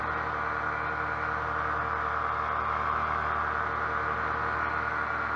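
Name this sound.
paramotor engine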